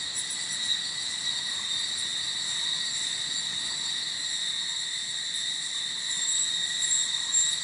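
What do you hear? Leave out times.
Forest insect chorus.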